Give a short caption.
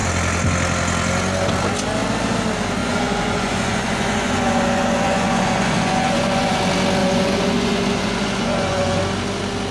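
Massey Ferguson tractor's diesel engine running under load as it hauls a loaded sugarcane trolley over a rough dirt track.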